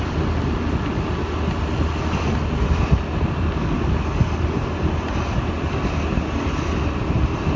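Motorbike riding along a street: a steady low engine hum under wind rushing over the microphone, which turns louder and gustier over the last second and a half.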